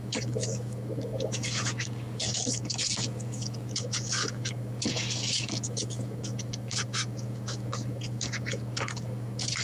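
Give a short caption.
Folded printer-paper 3D origami pieces rustling and scratching as they are handled and pushed one after another into the pockets of the paper model. The sound comes in short, irregular rustles with a few sharp clicks, over a faint steady low hum.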